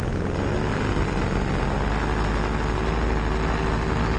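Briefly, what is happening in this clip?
Paramotor engine and propeller running in flight, with wind rushing over the microphone.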